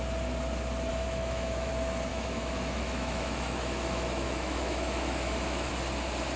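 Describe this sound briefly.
Isuzu FVR road sweeper truck working.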